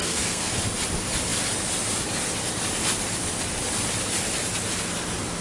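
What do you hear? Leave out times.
CNC plasma cutter's torch cutting steel plate: a loud, steady hiss of the arc and gas jet, with a steady low hum underneath and a few faint crackles.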